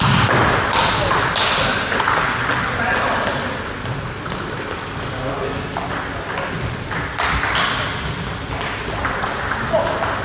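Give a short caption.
Table tennis ball clicking off rubber bats and bouncing on the table in rallies, with voices around the hall.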